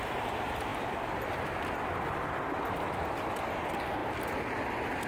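Steady outdoor background hiss of wind and distant traffic, with faint light ticks of footsteps as a person and a dog walk across wooden boards and onto brick paving.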